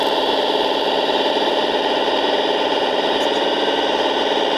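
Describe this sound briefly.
Scale radio-controlled Bobcat T770 compact track loader model running as it pushes its bucket into a dirt pile: a steady, even mechanical drone.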